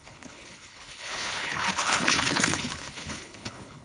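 Hands squishing and swishing through thick cleaner suds in a sink of water, the foam crackling. The sound swells about a second in and fades near the end.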